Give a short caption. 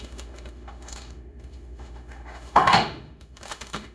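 Hard plastic packaging being handled: scattered clicks, taps and rattles.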